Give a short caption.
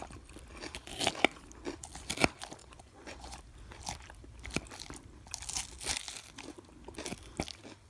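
Close-up chewing of a crisp dressed salad of lettuce, carrot and red cabbage, with irregular crunches.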